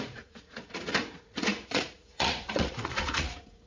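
A plastic serving plate clattering against a glass baking bowl as the plate is laid over the bowl and the two are turned over to unmold a flan. Several light knocks, then a heavier thump about two and a half seconds in as the upturned bowl comes down on the counter.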